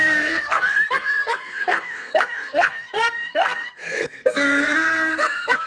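A person laughing hard: a run of short rising bursts, about three a second, then a longer held laugh near the end.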